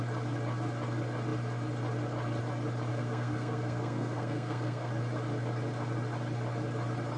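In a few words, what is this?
washing machine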